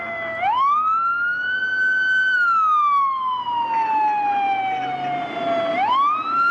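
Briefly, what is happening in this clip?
Pierce fire engine's siren on wail: each cycle climbs quickly to a high held note.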